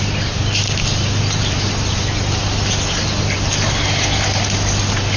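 Light rustling and scattered clicks from tomato leaves and pots being handled, over a faint steady low hum, with two short high chirps about three and four seconds in.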